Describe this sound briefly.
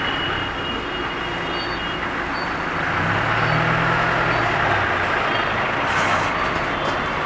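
Busy street traffic heard from a moving car: a steady mix of engines and road noise.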